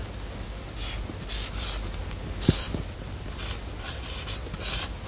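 Felt-tip marker drawing on a whiteboard: a series of faint, short scratchy strokes, with a light tap of the marker tip about halfway through.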